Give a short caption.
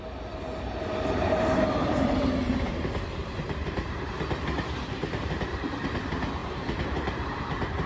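WAP-7 electric locomotive and its express coaches passing at speed.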